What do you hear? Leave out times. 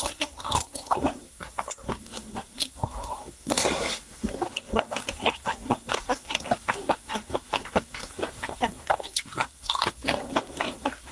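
Close-miked eating of malatang.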